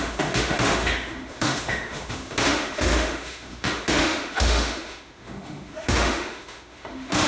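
Boxing gloves punching a Ringside heavy bag: about nine hard thuds at an uneven pace, some coming in quick one-two pairs, each trailing off briefly.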